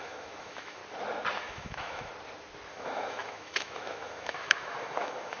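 Footsteps of a person walking over the forest floor, brushing through undergrowth at about one step a second, with a few sharp clicks in the second half.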